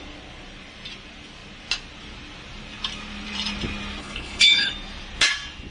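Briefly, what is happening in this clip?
Hand hammer striking rivets on the steel blade of a kassi (spade) as they are set: about six sharp metallic clinks, each with a short ring, at uneven intervals.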